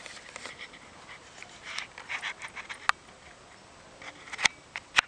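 Scratchy scuffing and scraping in short bursts, then three sharp clicks: one about three seconds in and two close together near the end.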